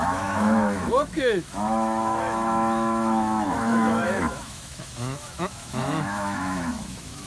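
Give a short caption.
Cattle mooing again and again as the herd is driven along, calls overlapping one another.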